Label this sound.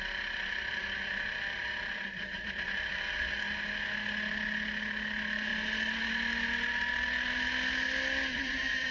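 race car engine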